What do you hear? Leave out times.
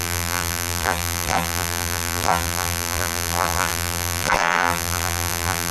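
Plastic keys of an Alesis V49 MIDI keyboard being pried off the keybed with a screwdriver: scattered sharp clicks and snaps.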